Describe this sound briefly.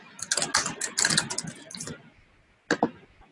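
Typing on a computer keyboard: two quick runs of keystrokes.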